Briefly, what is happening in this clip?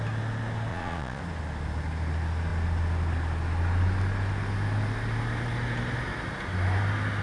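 Jeep engine running under load while towing another Jeep up a sandy bank on a strap.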